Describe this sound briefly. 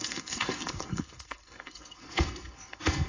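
Ice-climbing hardware clinking and scraping.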